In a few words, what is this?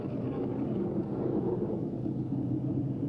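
car engine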